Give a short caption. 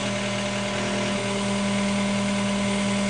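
John Deere 316GR skid steer's diesel engine running steadily close by, its sound swelling and easing a few times as the machine is worked.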